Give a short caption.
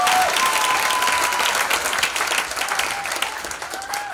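An audience clapping.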